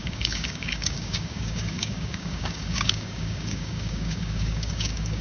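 Mud crab being handled and tied with twine by hand, giving scattered small clicks and crackles over a low steady rumble.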